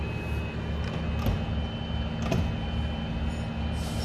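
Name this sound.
diesel locomotive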